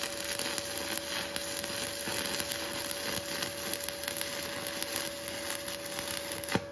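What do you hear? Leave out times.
Stick-welding arc crackling and sizzling steadily as an 8018 electrode burns on a steel plate.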